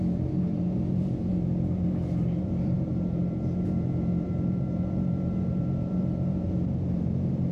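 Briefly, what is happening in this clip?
Singapore MRT electric train heard from inside the carriage by the doors, running with a steady hum as it comes into a station and stops.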